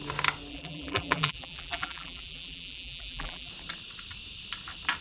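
Small metal clicks and taps of washers and nuts being fitted onto bolts on a 12-volt box panel. A low hum runs for the first second and a half, then cuts off. Insects drone steadily and birds chirp in the background.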